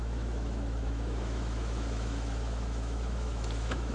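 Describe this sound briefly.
Floodwater rushing through a breached beaver dam, over the steady low running of a New Holland mini excavator's engine.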